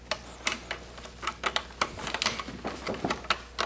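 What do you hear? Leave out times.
Phillips screwdriver driving machine screws with nuts through a plastic bow support clamped on an aluminium tube.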